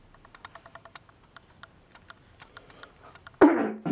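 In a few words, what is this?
clicks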